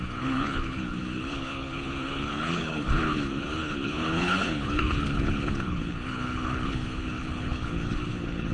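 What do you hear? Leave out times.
2003 Yamaha YZ250F's four-stroke single-cylinder engine being ridden hard, revving up and dropping back over and over as the rider works the throttle. Scattered short knocks are heard along the way.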